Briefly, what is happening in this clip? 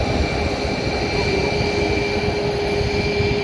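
Boeing 737 airliner's jet engines during landing roll-out: a steady rumble with a constant whine on top.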